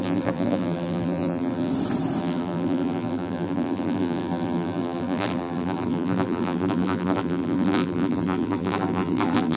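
JCB backhoe loader's diesel engine running steadily while its backhoe bucket digs and scrapes stony ground. Stones and the bucket knock sharply once or twice, then clatter repeatedly over the last couple of seconds.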